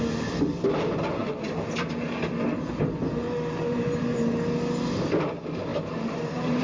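Cat 335 Next Gen excavator running, a steady engine and hydraulic drone, with a few short knocks as it works gravel.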